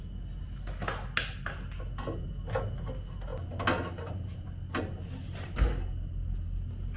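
Short metal clicks, knocks and scrapes as a new black-painted replacement panel is handled and offered up against a rusty Land Rover bulkhead, with one heavier thump about five and a half seconds in, over a low steady hum.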